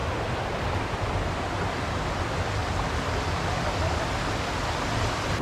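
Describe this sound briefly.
Steady rush of flowing water from a stream or waterfall.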